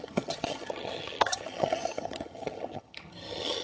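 Handling noise from a handheld camera being moved: scattered sharp clicks and soft rustling, then a breath drawn in near the end.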